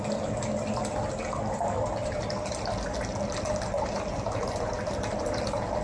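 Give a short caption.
Hot spring water pouring steadily from a metal spout into a full wooden bathtub, splashing on the surface, with a few louder splashes now and then.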